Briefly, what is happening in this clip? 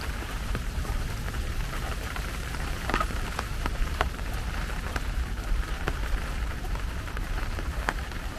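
Steady rain with the taps of scattered heavier drops.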